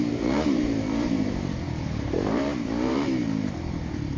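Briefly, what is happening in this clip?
Several engines revving, overlapping, each rising in pitch and falling back over and over.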